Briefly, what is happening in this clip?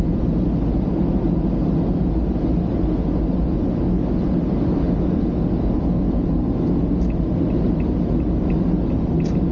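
Steady low rumble of a car's road and engine noise heard from inside the cabin while cruising at expressway speed.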